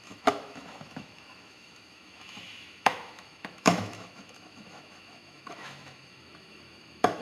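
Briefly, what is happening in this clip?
Kitchen knife, warmed beforehand, being pushed and worked through the wall of a plastic bottle: irregular sharp clicks and cracks of the plastic.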